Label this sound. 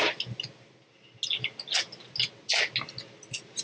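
candy wrapper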